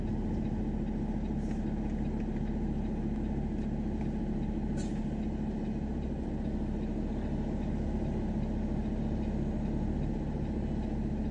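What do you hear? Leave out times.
A heavy truck's diesel engine running, heard inside the cab.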